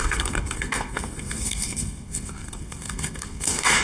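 Hard plastic parts of a Tupperware Extra Chef chopper lid being handled and fitted together: scattered small clicks and rubbing, with one sharper click near the end.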